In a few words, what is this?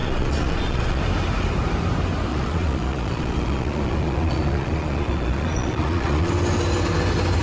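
workshop machinery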